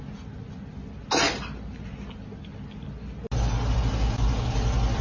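A cat sneezing once: a single sharp burst about a second in. After about three and a half seconds a steady low hum starts abruptly.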